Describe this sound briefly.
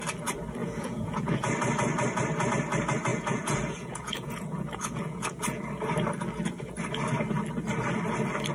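A person chewing an egg roll close to the microphone, with many small mouth clicks and crunches over a steady low background hum.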